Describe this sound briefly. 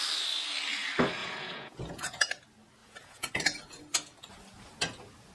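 Angle grinder grinding the corner off a steel flat bar.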